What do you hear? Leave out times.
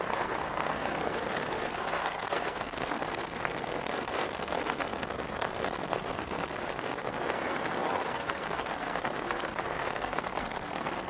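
Go-kart engine running at speed under the driver, heard from a camera mounted on the kart, mixed with wind noise on the microphone.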